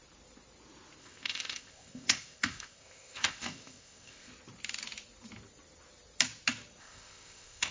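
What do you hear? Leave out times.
Click-type torque wrench bringing ARP head-stud nuts up to 40 foot-pounds on a Land Rover 4.0/4.6 V8's aluminium cylinder head.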